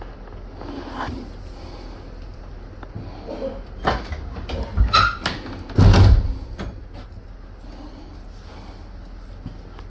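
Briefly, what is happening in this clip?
Knocks and clatter of a passenger train's carriage door being handled.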